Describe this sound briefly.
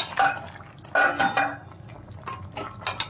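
Thin fish curry bubbling at a simmer in a metal pan, with clinks and scrapes of a metal spatula against the pan.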